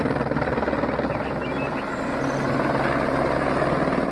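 Airbus AS350 Écureuil helicopter hovering low, with a steady chop of the main rotor over its engine noise.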